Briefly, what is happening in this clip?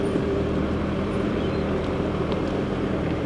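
Mercedes-Benz G 400 d's 2.9-litre inline-six turbo diesel running at a steady low crawl.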